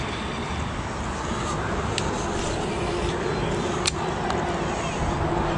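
Steady low rumble of wind on the microphone, with two sharp clicks about one and a half and three and a half seconds in from a baitcasting reel being handled.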